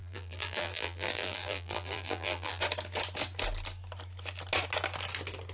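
Scissors cutting open a stiff clear plastic blister pack: irregular snips, clicks and crackles of the plastic, with a couple of sharper cracks standing out.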